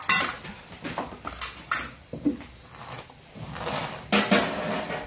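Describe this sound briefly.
Cookware and utensils clinking and knocking: a string of separate sharp clatters.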